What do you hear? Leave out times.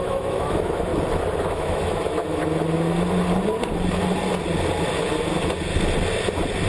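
Mitsubishi Lancer Evolution X rally car's turbocharged four-cylinder engine at full pace on a gravel stage, its note climbing and falling again several times as it works through the gears. Gravel and tyre noise run under it, heard from a camera mounted on the outside of the car.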